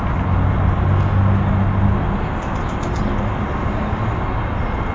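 Outdoor urban background noise with a low, steady engine-like hum that fades away after about two to three seconds, and a few faint ticks around the middle. No train horn sounds.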